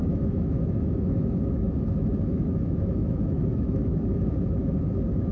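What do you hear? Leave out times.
An Airbus A320-232's IAE V2500 jet engines, heard from inside the cabin, spool up to takeoff thrust.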